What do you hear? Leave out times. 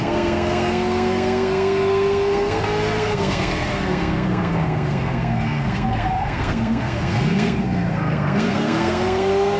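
LS V8 engine of an LS-swapped Nissan S14 drift car revving hard, its pitch climbing, holding and dropping again several times, with tyre squeal mixed in.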